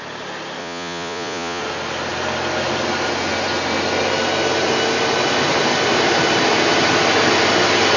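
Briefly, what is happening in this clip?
JR Shikoku KiHa 47 diesel railcar approaching and running in close.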